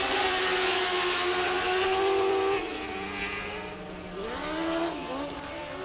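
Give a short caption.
A dwarf car's motorcycle engine running hard on a clay oval.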